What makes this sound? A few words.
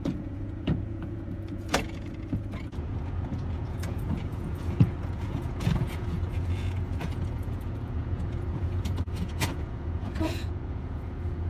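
cockpit boarding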